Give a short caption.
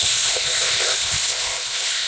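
Chicken and potato pieces sizzling in a metal pot as they are fried in spices and stirred with a metal spoon.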